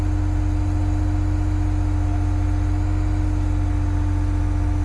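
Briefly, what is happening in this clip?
Excavator's diesel engine running steadily, heard from inside the cab while it lifts a cart hung from the bucket.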